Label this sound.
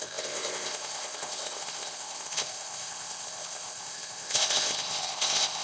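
toy motor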